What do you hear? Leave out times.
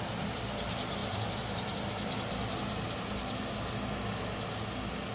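Eels sizzling and crackling on a wire grill over charcoal, with many fine pops, over the steady hum of a ventilation fan.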